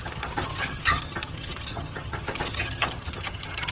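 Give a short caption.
Fresh rice noodle strands pressed from a noodle press into a basin of water: an irregular patter of small splashes and clicks.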